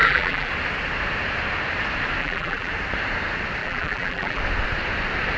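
Steady low background hiss, with faint handling noise from fingers rubbing grease onto a rusty metal part.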